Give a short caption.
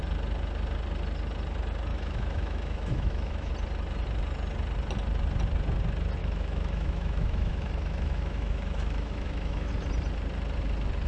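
Nissan Cabstar truck's diesel engine idling steadily while the boom lift's hydraulic outrigger leg is lowered.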